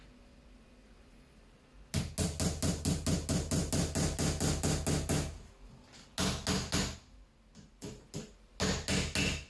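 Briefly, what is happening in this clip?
Hammer driving small nails into a flat-pack bedside table.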